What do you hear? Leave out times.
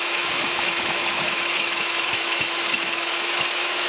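Power drill spinning a mortar-mixer paddle through grain heads and straw in a plastic tub to thresh the grain out: a steady motor whine over a dense rustling hiss of stalks.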